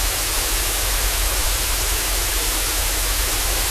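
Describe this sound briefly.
Loud, steady static hiss with a low hum underneath, unchanging throughout, with no distinct sounds standing out.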